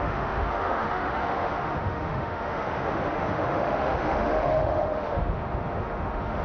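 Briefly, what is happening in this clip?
Heavy motorway traffic: lorries and cars passing at speed in a steady rush of tyre and engine noise that swells and eases as vehicles go by.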